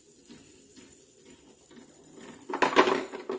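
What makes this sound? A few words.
ball toy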